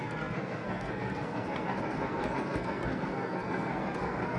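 G scale Aristocraft Union Pacific heavyweight passenger cars rolling past on the track: a steady rumble of metal wheels on rails, with light clicks at the rail joints.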